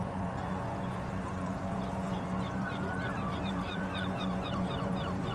Cais da Estiva, Porto, Portugal - Cais da Estiva, Porto
Cais da Estiva, Porto. Mapa Sonoro do Rio Douro. Ribeira, Porto, Portugal. Douro River Sound Map
July 2011